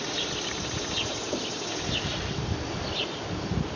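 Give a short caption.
Insects trilling.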